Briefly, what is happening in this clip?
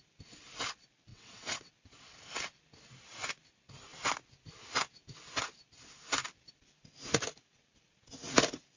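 Metal tools cutting through packed kinetic sand.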